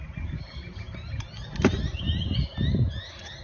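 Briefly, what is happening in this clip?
Stunt scooter wheels rolling on concrete with a low rumble, broken by sharp knocks of the deck and wheels hitting the ground as tricks land, about seven in all.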